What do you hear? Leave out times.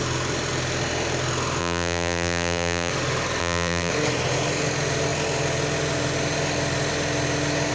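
Garbage truck engine idling with a steady, unbroken drone.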